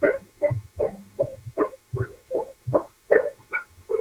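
Footfalls of a person jogging in place on a hard floor: faint, even thumps at about two and a half steps a second.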